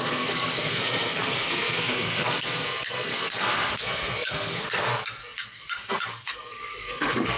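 Hammer striking a power steering pump, metal on metal: about a dozen sharp blows, closest together around the middle, knocking the shaft and its bearing out of the pump housing.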